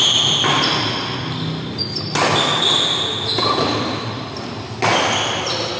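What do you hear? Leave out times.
Rackets hitting a shuttlecock back and forth in a fast badminton doubles rally.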